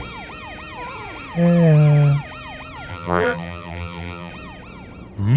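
Emergency-vehicle siren in yelp mode, its pitch sweeping up and down about three times a second throughout. A few louder, short low tones break in over it: one stepping down in pitch about one and a half seconds in, a quick rising one about three seconds in, and another rising one near the end.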